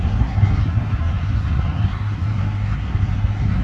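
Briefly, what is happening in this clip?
Diesel farm tractor running steadily under load, pulling a Vermeer round baler through windrows of hay.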